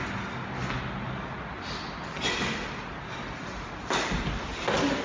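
Four sharp thuds of punches and kicks landing on padded taekwondo chest protectors, the last three in quick succession near the end.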